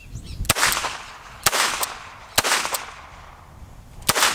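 Four shots from an Ekol Viper Major traumatic (less-lethal) revolver firing rubber-ball pistol cartridges, roughly a second apart with a longer pause before the last. Each loud crack is followed by a fainter second crack.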